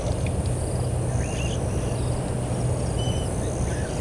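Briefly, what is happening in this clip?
Evening waterhole ambience: frogs and birds give short scattered calls over a steady high insect chirping.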